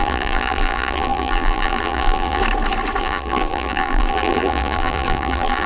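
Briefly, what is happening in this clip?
Bicycle tyres rolling over a gravel forest road: steady crunching and rattling over loose stones.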